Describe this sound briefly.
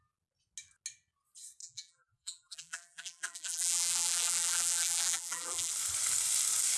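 A few light taps of a wooden spatula on an empty aluminium kadai.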